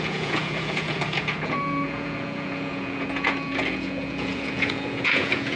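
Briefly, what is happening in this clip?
Canon imageRUNNER 3235i copier running a two-sided copy job: its automatic document feeder pulls the original through and flips it to scan both sides, a steady mechanical whirr with clicks and clacks.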